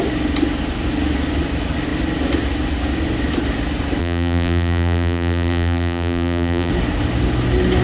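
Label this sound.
sewing machine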